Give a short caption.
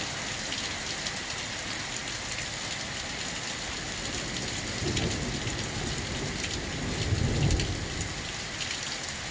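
Hail falling steadily on pavement and yard, a dense hiss of many small clicks.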